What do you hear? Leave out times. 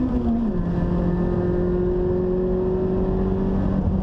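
Toyota Corolla AE92 race car's four-cylinder engine, heard from inside the cabin, pulling hard at high revs during a hillclimb run. Its pitch rises and falls with gear changes and corners.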